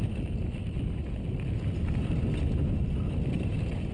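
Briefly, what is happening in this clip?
Mountain bike descending a dirt singletrack: tyre rumble and wind buffeting a helmet-mounted camera's microphone, swelling and easing with speed.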